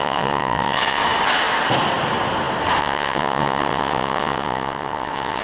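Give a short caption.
Ice hockey play on a rink: skate blades scraping the ice and sticks and puck clacking.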